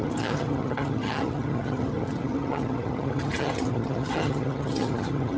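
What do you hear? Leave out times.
Kitchen knife chopping raw chicken breast on a wooden cutting board: about a dozen irregular knocks of the blade against the board.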